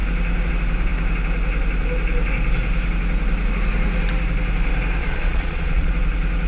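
Tow truck engine idling steadily, a constant low hum, with one light click a little past halfway.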